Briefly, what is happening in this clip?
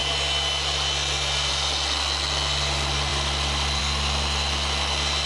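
Rupes Bigfoot random-orbital machine polisher running steadily, its pad working fine finishing polish into car paint during the refining polishing stage. The motor gives a continuous whir whose low hum changes a few times as it moves across the panel.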